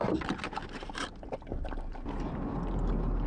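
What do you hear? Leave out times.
A spaniel eating and licking from a stainless-steel bowl.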